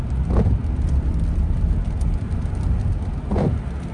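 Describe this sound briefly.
Car driving on a wet road in rain.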